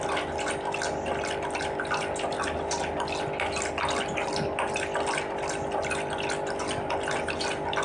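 Dog lapping water from a stainless steel bowl: quick, irregular wet laps and splashes. A steady hum runs underneath.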